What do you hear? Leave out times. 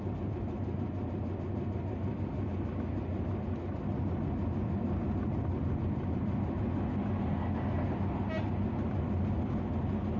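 Car engine and road noise heard from inside the cabin while driving.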